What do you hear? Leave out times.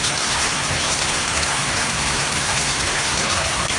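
Heavy, steady rain pattering on a wet wooden deck and leafy shrubs, with water streaming and dripping off the edge of a thatched roof. Dense fine drop ticks, with no let-up.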